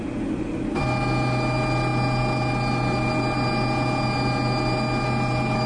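LulzBot TAZ 6 3D printer running: a steady machine whine of several held tones that starts abruptly about half a second in.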